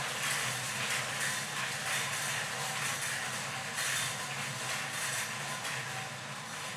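Numbered lottery balls clattering and rattling inside two hand-cranked wire-cage drums as they spin. The clatter is dense and continuous, with many small clicks, and eases slightly near the end.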